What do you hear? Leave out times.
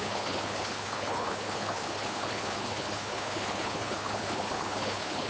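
Gyroplane's engine and pusher propeller running steadily in flight: a constant low drone under a loud, even rush of air noise.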